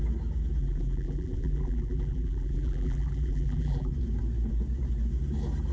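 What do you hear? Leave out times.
Four-wheel drive's engine working at low speed on a rough off-road track, its pitch rising and falling as it revs up and eases off over and over.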